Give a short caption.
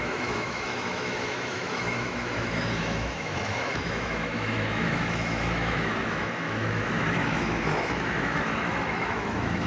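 Dyson Ball Animal upright vacuum cleaner running steadily on a rug, with a thin high whine over its motor noise. Its lower hum swells and fades as it is pushed back and forth.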